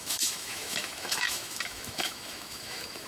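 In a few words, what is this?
sticks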